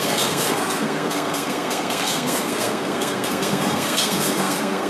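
Packaging machine running: a steady mechanical clatter with sharp clicks every half second or so.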